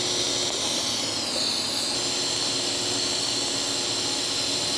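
TIG welding arc hissing steadily as the worn teeth of a hardened steel rack are built up with filler wire. A single faint click about half a second in.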